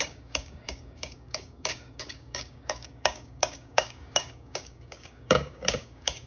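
A knife chopping soft boiled potatoes in a glass bowl, its blade clicking against the glass about three or four times a second, with a couple of heavier knocks about five seconds in.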